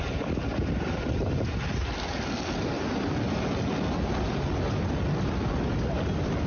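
Loud, steady airport apron noise: the rumble of aircraft and ground-vehicle engines, mixed with wind buffeting the microphone.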